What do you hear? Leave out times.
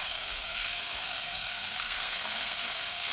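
Tap water pouring in a steady rush onto a whole duck in a metal bowl.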